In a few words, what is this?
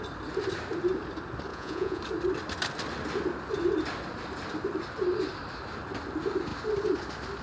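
pigeon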